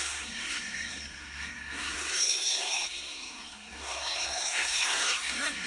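Traxxas Revo nitro RC truck's two-stroke glow-fuel engine revving hard as it is driven, its high buzzing pitch sweeping up and down with the throttle and holding high for a second or so twice.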